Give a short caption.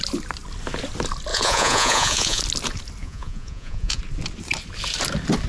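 Water splashing at the side of a bass boat as a hooked fish thrashes at the surface beside a landing net.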